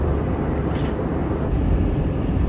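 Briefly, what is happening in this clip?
Airliner cabin noise in descent: a steady rush of engines and airflow, heavy in the low end.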